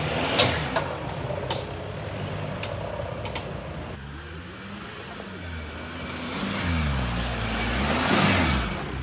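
Off-road Jeep 4x4 engine running at low revs as it crawls down a steep dirt slope, with a few sharp knocks in the first two seconds. In the second half the revs rise and fall several times, loudest shortly before the end.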